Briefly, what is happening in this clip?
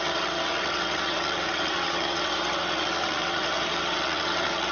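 Diesel-electric locomotive idling steadily, a constant engine drone that neither rises nor falls.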